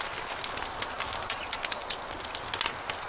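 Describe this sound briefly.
Wood fire burning with a steady hiss and irregular sharp crackles and pops, a few of them louder snaps.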